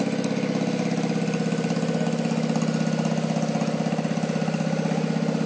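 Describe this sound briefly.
Riding lawn tractor's small engine running steadily as it drives by towing a bike trailer.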